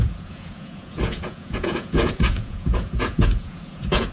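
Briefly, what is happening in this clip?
Marker pen writing on paper: the tip rubs and scratches across the sheet in quick short strokes, letter after letter.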